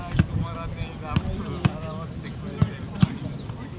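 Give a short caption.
Soccer balls being kicked on an outdoor pitch.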